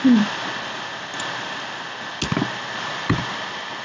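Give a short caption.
Several scattered sharp clicks from a computer keyboard and mouse over a steady hiss.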